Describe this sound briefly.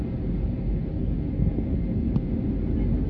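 Jet airliner engines heard from inside the cabin: a steady low rumble with a faint constant whine, while the plane rolls along the runway at low thrust.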